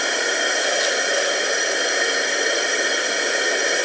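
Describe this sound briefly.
Propane turkey-fryer burner firing inside a fire-brick kiln.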